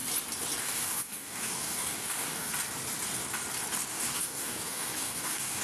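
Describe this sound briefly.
Freight train's boxcars rolling past on steel wheels and rail: a steady, loud rush of rolling noise.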